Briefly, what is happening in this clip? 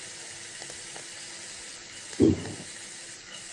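Steady low hiss of food sizzling in a frying pan.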